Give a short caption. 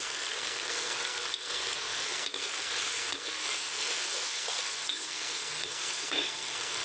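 Stir-frying in a wok: food sizzling steadily in hot oil while a metal spatula stirs and scrapes it, with occasional sharp taps of the spatula against the pan.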